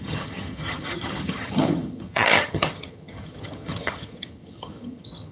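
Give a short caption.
Whiteboard being wiped clean, a faint rubbing in repeated strokes.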